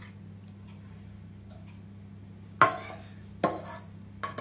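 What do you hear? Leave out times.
Metal spoon stirring a liquid egg mixture in a stainless steel mixing bowl, clinking sharply against the sides in runs of several strikes with pauses between. A faint steady low hum sits underneath.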